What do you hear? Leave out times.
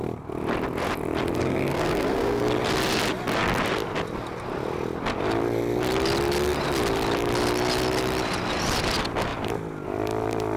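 Small four-stroke pit bike engine with an FMF exhaust pipe, ridden hard: the revs climb on each straight and drop off into the corners several times over, with wind buffeting and rattle on the helmet-mounted camera.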